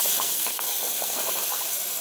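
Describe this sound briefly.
Steady hiss of wind and road noise from a ride on a small motorbike, broken by many short sharp clicks and rattles.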